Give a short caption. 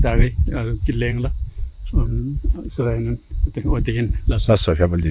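A man talking in short phrases over a steady high-pitched drone of insects.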